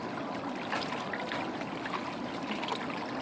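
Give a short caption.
River water lapping and washing against a rocky shoreline, a steady wash broken by a few small clicks and knocks.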